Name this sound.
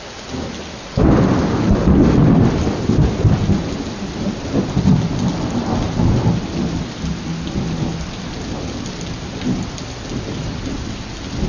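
thunderstorm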